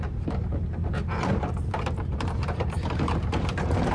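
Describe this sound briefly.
Plastic retaining clips on a Toyota Tacoma grille clicking and snapping loose as the grille is worked free of its surround, with plastic creaking and rattling.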